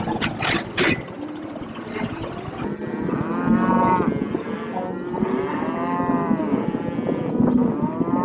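Cattle lowing: three long, drawn-out moos from the herd, each rising and falling in pitch. A sharp knock comes about half a second in.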